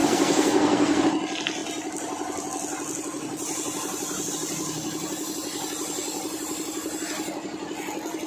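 Compressed-air paint spray gun hissing as primer is sprayed onto steel trusses, loudest for the first second and a half, over the steady pulsing hum of the air compressor feeding it.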